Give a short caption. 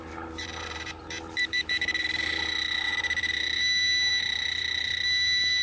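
Handheld metal-detecting pinpointer beeping: two short beeps.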